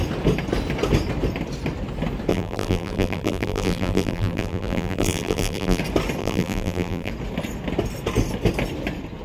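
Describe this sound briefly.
Narrow-gauge passenger cars rolling past, their wheels clattering and clacking over the rail joints.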